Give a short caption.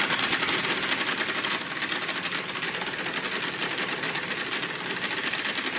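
Pneumatic 3/8-inch air ratchets driving lag bolts into a wooden board.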